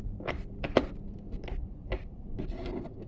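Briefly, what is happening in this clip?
Plastic clicks and handling knocks as a side brush is pressed and clipped onto its square hub on the underside of a robot vacuum.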